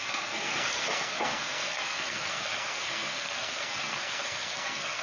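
Cut pieces of giant taro sizzling steadily in a steel wok, with two short sharp clicks a little after a second in.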